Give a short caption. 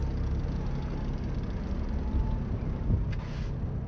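Sport-fishing boat's engine running steadily under a wash of rushing water from the wake.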